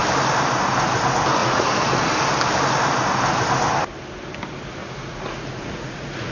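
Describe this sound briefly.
Road noise of a taxi heard from its back seat while moving.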